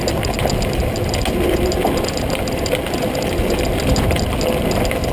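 Mountain bike rolling over a dirt singletrack, heard from a camera mounted on the bike: a steady rumble and rattle from the tyres and frame, with a few sharp knocks as it jolts over bumps.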